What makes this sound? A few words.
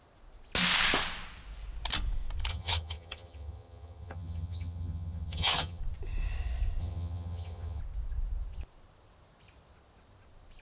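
rifle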